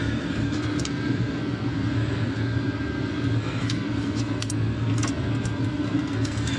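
Engine coolant draining from a disconnected hose of the L5P Duramax's fuel coolant pump, over a steady low mechanical hum, with a few light clicks.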